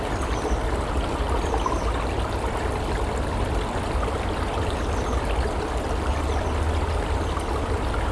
Valley Garden, Highfield, Southampton, UK - 003 Water, birdsong, sirens
Valley Garden, Southampton University. Tascam DR-40
January 2017